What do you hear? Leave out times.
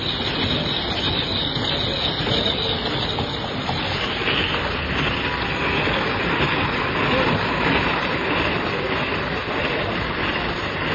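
Steady mechanical rumble of a roller ice cream machine's motor-driven rotating drum.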